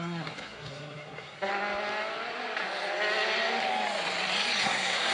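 Rally car engines at high revs. One car's engine fades as it drives away. After a sudden cut about one and a half seconds in, a Hyundai i20 rally car's engine grows louder as it approaches and then holds loud.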